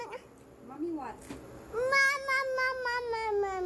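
A young child's drawn-out, wordless vocal notes with a wavering pitch: one ends just after the start, and a longer one begins about halfway and slowly sinks in pitch.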